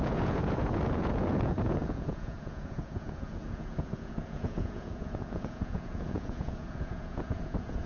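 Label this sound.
train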